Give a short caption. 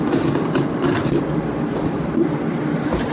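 Folding knife scraping and cutting at a cardboard shipping box, with scattered light knocks and scrapes of the blade and box on the desk.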